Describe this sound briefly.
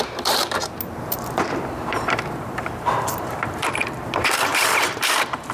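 Cordless impact driver with a 10 mm socket, running in several short bursts as it backs screws out of the plastic active grille shutter housing, with clicks of handling between the bursts.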